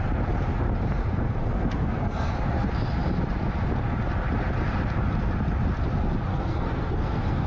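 Steady wind noise buffeting a bike-mounted action camera's microphone at racing speed in a bicycle criterium bunch.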